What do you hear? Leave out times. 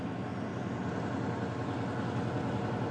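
A heavily loaded semi-truck's diesel engine running as the truck drives, heard from inside the cab.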